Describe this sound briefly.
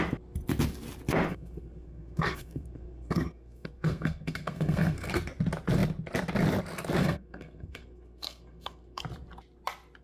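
Kitchen knife cutting a whole onion on a wooden chopping board.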